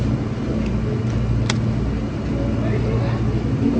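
Steady low hum of restaurant background noise, with one sharp click a little before the middle.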